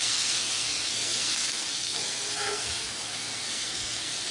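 Birria quesatacos frying on a Blackstone flat-top griddle: a steady sizzling hiss of tortillas and cheese cooking in fat and consommé.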